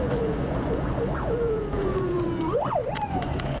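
Ambulance siren sounding, with slow falling wails broken twice by quick rising sweeps, over the steady drone of the car's engine and road noise.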